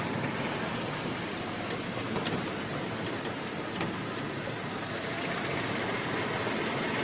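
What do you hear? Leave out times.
A vehicle's engine running steadily during a slow ride.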